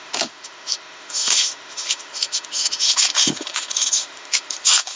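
A hockey card pack's shiny wrapper being torn open and cards handled: irregular crinkling and crackling, with one loud crackle near the end.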